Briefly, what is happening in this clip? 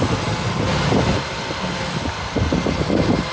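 Volvo EW160E wheeled excavator running as its boom, tilting grading bucket and upper structure move.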